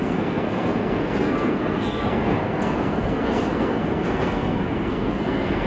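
New York City subway train rumbling steadily and loudly through the station tunnel, with a few faint high wheel squeals and clicks now and then.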